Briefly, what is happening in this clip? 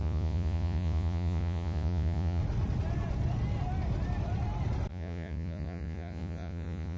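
Steady low rumble of a running engine, with voices chattering in the background.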